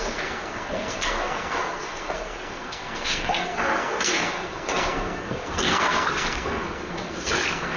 Lathuile, France - Walking in the mine
Walking into the Entrevernes mine, a very muddy place. It was a coalmine, but there's a ferriferous clay, so everything is red and so much dirty !